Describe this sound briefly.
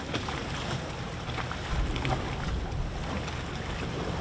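Strong wind buffeting the microphone over choppy waves around a boat riding at anchor in rough conditions, with a few brief sharp sounds along the way.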